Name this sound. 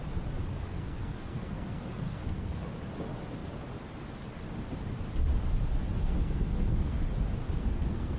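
thunderstorm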